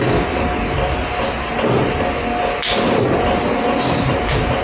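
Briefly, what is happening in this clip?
Conveyor-belt metal detector line running with a steady faint hum, broken by about six short knocks and clacks.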